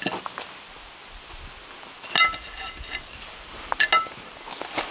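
Plates clinking as grilled grouse is served onto them: a few light taps, a sharp ringing clink about two and a half seconds in, and a quick double clink about four seconds in.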